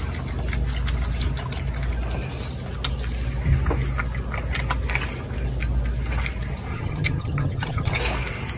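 Cat crunching dry kibble from a bowl: a run of small, irregular crunches and clicks.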